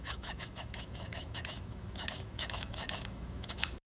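Scissors snipping through a doll's hair: a quick, irregular run of crisp snips, about four a second.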